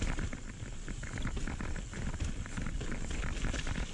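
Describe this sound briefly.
Mountain bike riding fast down dirt forest singletrack: tyres rolling and crunching over the trail, the bike rattling over bumps, and wind rumbling on the helmet camera's microphone.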